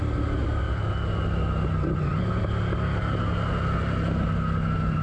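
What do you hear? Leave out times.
Honda VTR1000F Firestorm's 90-degree V-twin engine heard on board while riding, its note rising and falling with the throttle.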